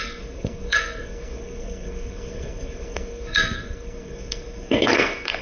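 Metal hand tools clinking: three sharp single clinks, then a short clatter about four and a half seconds in, as wrenches and pliers are handled and set down on a wooden workbench while the cotter pin is pulled from the wheel's axle nut.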